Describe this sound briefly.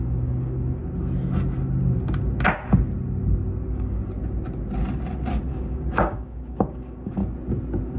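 Chef's knife chopping zucchini on a wooden cutting board.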